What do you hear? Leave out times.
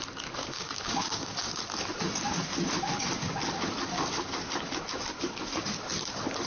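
Guinea pigs chewing lettuce up close: a quick, irregular run of small crunchy clicks.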